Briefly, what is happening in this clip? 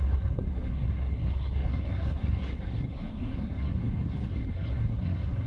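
Diesel locomotive horn on an approaching Norfolk Southern loaded train.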